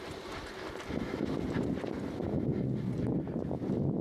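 Mountain bike riding fast over a dirt trail: tyres rumbling on the dirt and the bike rattling, with many small knocks from bumps and roots. It grows louder about a second in.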